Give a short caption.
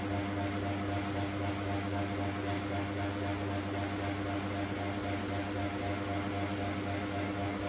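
A steady mechanical hum with a fixed low pitch.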